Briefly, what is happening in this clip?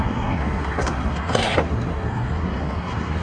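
Low, steady hum of a 30 HP Mercury outboard idling, with scattered clicks and knocks.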